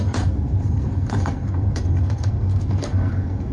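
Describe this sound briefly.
Plastic dust cup of a Bissell PowerForce Compact bagless vacuum being handled and detached: a quick run of sharp clicks and rattles.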